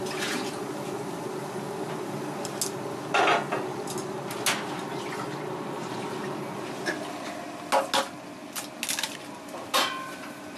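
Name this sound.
simmering pot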